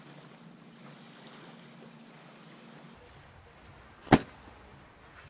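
Shoreline ambience: a steady wash of water and air noise with a low hum. After a change in the sound a single sharp knock comes about four seconds in, and the sound cuts off abruptly about a second later.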